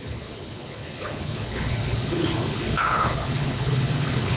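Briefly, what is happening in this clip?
Onions, green chilli and ginger-garlic paste with chilli powder frying in oil in a kadai: a steady sizzle that slowly grows louder.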